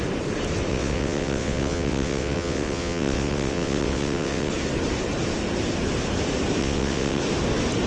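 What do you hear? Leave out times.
Ocean surf washing in over the sand at the shoreline, a steady rush of water with wind buffeting the microphone.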